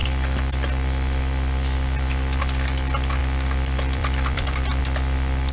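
Computer keyboard being typed on in faint, irregular keystrokes as a terminal command is entered, over a steady low hum.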